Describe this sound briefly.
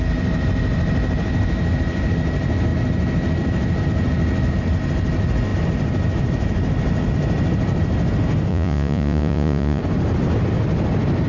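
Helicopter heard from inside the cabin in flight: a loud, steady drone of rotor and engine.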